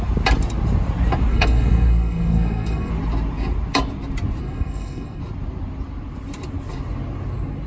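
Hand tool tightening the filler plug on a TGB Blade 550 ATV's front differential: a few sharp metallic clicks, the loudest about four seconds in, over a low steady noise that fades about halfway through.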